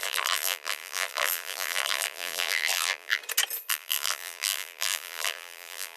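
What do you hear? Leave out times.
Unpacking a rotisserie kit: plastic and foam wrapping rustling and crinkling, cardboard handled, and frequent clinks and knocks as metal rotisserie parts are set down on a wooden table.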